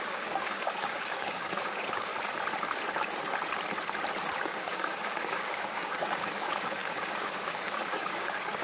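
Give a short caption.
Small spring creek trickling and splashing down a little cascade between rocks: a steady babble of running water with small splashes scattered through it.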